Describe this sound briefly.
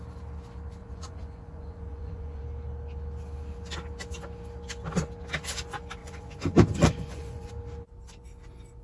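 Scattered clicks, scrapes and metal knocks of a flat steel mounting bracket being gripped with pliers and bent by hand in a bench vise, over a faint steady hum.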